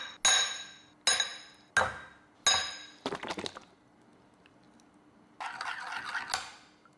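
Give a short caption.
Utensil clinking against ceramic dishware.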